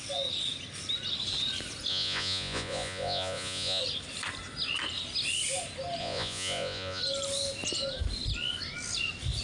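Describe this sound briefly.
Many birds chirping and calling at once.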